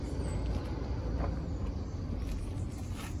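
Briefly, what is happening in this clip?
Outdoor ambience.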